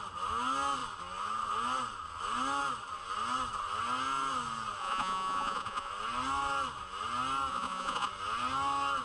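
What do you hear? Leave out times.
Arctic Cat M8000 snowmobile's 800cc two-stroke twin engine revved up and down again and again while riding in deep snow, each blip of the throttle a quick rise and fall in pitch.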